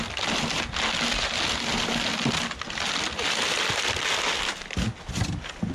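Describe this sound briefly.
Brown kraft packing paper being pulled out of a cardboard shipping box and crumpled, a continuous crackling rustle with a few light knocks of handling.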